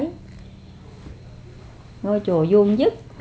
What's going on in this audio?
Speech > Solo speech
Ước Mơ Tứ Tư Kỳ Duyên 2024.12.17 04:50
Kỳ Duyên tell about her dream bẻoe she wake. Record use Zoom H4n Pro 2024.12.17 04:50
dream, female, viet, voice, woman